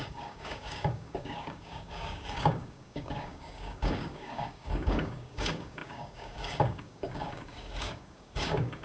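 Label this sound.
rasp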